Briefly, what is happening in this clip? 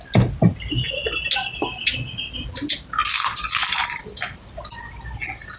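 Close-up chewing and crunching of crispy deep-fried chicken, with many short sharp crackles and wet mouth sounds throughout.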